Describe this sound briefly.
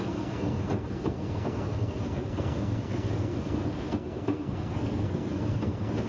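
A narrow-gauge railway coach running along the track, heard from the rear coach: a steady rumble of wheels on rail, with scattered clicks from the rail joints.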